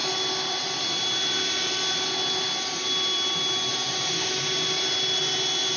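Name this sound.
handheld vacuum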